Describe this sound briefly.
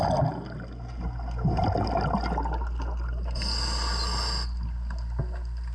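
Underwater sound of a diver breathing from an air supply.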